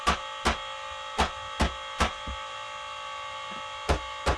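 A hammer strikes wood in quick blows about 0.4 s apart, five in the first two seconds and then two more after a pause, over a steady electrical hum.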